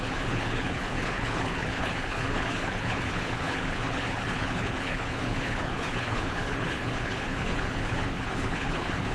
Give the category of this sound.
Sound effects > Natural elements and explosions